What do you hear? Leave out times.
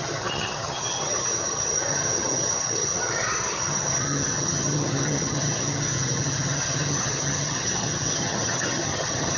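Water with chopped vegetables boiling in an aluminium kadai on a gas stove: a faint steady bubbling.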